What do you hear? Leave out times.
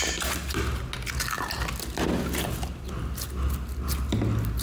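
Clear glitter slime squeezed from a plastic tube and worked into a bowl of foam-bead slime by hand: sticky crackling and popping.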